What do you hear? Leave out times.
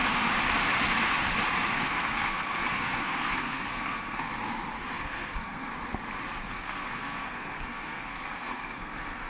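Wind rushing over the camera microphone, mixed with tyre noise on loose gravel, as a bike descends a dirt road at speed.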